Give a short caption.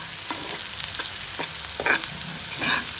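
Hot oil sizzling in a pan.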